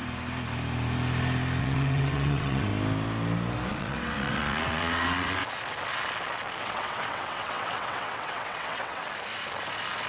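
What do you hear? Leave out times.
Motorcycle engine heard from the bike itself while riding, its pitch rising and falling with the throttle through the bends, with wind rushing over the microphone.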